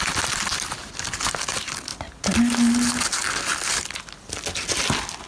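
Crinkling and rustling of a holographic foil bubble mailer and small plastic bags being handled as items are pulled out, busiest in the first two seconds.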